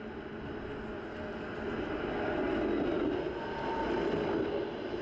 Sound effects > Vehicles
Tram00055700TramPassingBy
Audio of a tram passing nearby. Recording was taken during winter. Recorded at Tampere, Hervanta. The recording was done using the Rode VideoMic.
tram, vehicle, winter, field-recording, transportation, tramway, city